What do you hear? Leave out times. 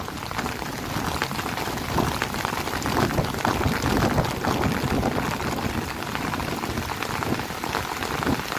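Heavy rain falling steadily: a dense, even patter of drops striking close by.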